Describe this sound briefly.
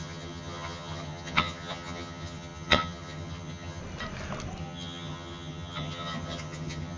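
Beef and potato curry being stirred in a pot: faint wet, sloshing liquid sounds, with a few sharp clicks of a spoon against the pot.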